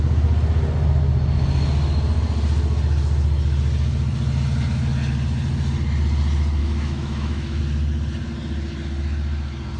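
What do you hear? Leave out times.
Long Island Rail Road diesel train of bilevel coaches pulling out of a station.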